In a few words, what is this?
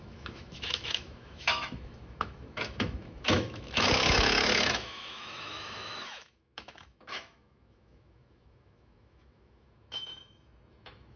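impact wrench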